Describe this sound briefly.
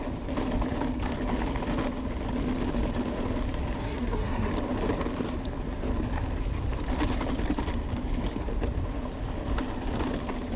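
Mountain bike rolling fast down a dirt singletrack: continuous rush of wind on the bike-mounted microphone mixed with tyre rumble over the trail.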